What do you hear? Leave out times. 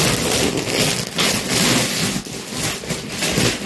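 Plastic mailer bag crinkling and rustling as it is handled and opened, with a few sharp clicks.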